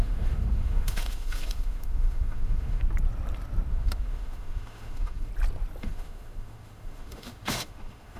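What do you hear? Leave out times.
Wind rumbling on the microphone out on open water in a kayak.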